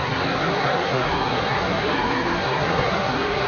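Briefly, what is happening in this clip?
Steady, even rushing noise in the flight deck of a Boeing 777-200LR in flight: airflow and ventilation noise with no changes or distinct events.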